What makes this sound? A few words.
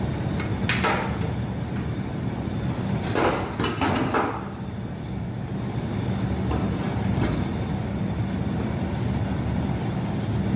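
MIG welder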